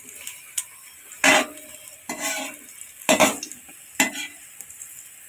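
Perforated metal slotted spoon knocking and scraping against a thick kadai while turning fritters in hot oil, a few strokes with a short metallic ring. The loudest come about a second in and again about three seconds in. A faint sizzle of deep-frying runs underneath.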